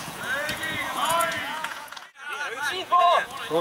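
Men's voices talking close to the microphone, with a brief dropout just past halfway where the recording cuts.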